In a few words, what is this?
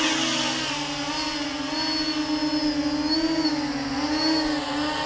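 quadcopter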